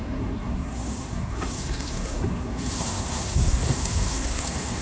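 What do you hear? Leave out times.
Flour-coated firm tofu sizzling and crackling in a home electric deep fryer's hot oil.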